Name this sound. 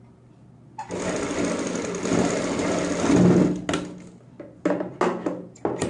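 sewing machine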